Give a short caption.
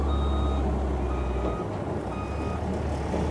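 CAT 966H wheel loader's diesel engine revving up and falling back again and again as it lifts and dumps a bucket load.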